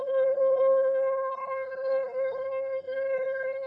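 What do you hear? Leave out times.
ASC T-128 AC/DC rotating outdoor warning siren sounding its steady alert: one unbroken tone of about 531 Hz with its overtones.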